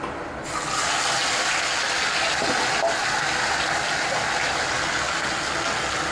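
Food dropped into hot mustard oil in a pan, starting suddenly about half a second in as a loud sizzle and going on as steady frying.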